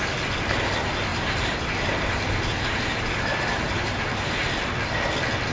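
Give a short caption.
Indoor bike trainer and drivetrain running steadily under constant pedaling at a 90–105 RPM cadence: an even mechanical whir with a low hum.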